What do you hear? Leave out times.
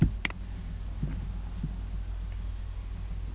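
Computer mouse clicking: three sharp single clicks.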